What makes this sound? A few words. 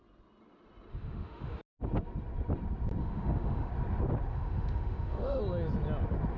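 wind noise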